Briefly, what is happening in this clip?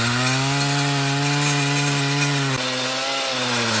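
Chainsaw in a chainsaw mill ripping through an oak stump, the engine running hard under load with its pitch wavering as it cuts.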